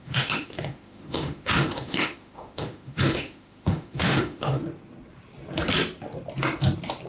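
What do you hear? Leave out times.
Small magnetic balls clicking against each other as hands fit thin blue plastic pieces onto a magnet-ball model: irregular sharp clicks and short scraping rustles with brief pauses between them.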